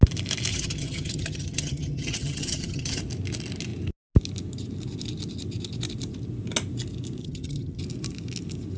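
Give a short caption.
Water in an electric kettle of noodles.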